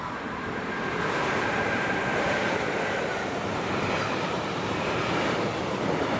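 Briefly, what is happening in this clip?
A train passing on the track.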